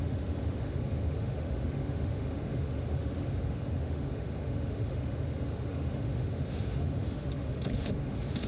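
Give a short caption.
Steady low rumble of passing vehicles at a railway level crossing.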